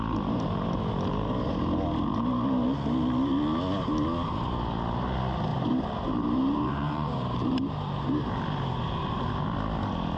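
Dirt bike engine revving up and down as the throttle is worked along a rough trail, heard close up from the bike, with a sharp knock about seven and a half seconds in.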